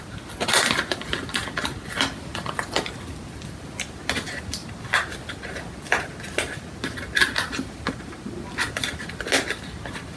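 Irregular light clicks, taps and crackles of a small kraft cardboard box being handled and the paper backing being peeled off the double-sided tape on its base.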